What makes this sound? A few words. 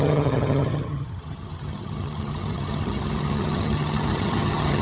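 tractor engine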